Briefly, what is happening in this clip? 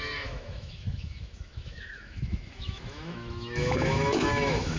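Cattle mooing.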